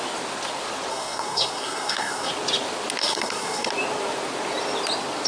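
Birds chirping in short, scattered calls over a faint, steady outdoor background noise.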